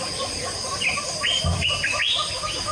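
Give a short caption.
Birds chirping in short, repeated bursts over a steady high insect drone and a fast, even train of short low pulses.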